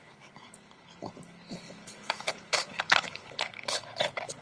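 Claws of a pug and a small dog clicking and tapping on a tiled floor as they move about: irregular sharp clicks, coming thicker in the second half.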